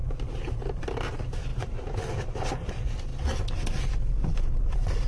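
A cardboard box being handled and opened by hand: irregular scraping and rustling of cardboard, louder in the second half as the lid comes open.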